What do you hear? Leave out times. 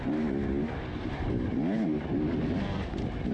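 Dirt bike engine heard close from the rider's helmet, revving up and down again and again as the throttle is worked hard.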